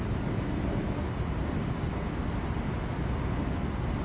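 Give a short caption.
Mobile crane's engine running with a low rumble.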